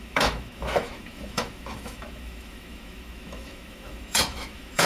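Chef's knife chopping onion on a bamboo cutting board: three light knocks of the blade on the board about half a second apart in the first two seconds, then two louder knocks near the end.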